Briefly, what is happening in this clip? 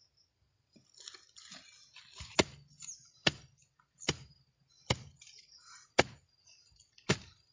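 Machete blade chopping and scraping into soil and roots around a shrub's root ball as the tree is cut out of the ground.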